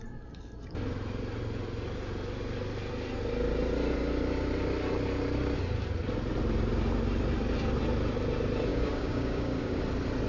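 Honda XRE300 single-cylinder motorcycle engine running steadily on a gravel road, heard from the handlebar camera, with tyre and wind noise. It starts with a cut about half a second in and gets louder about three seconds in.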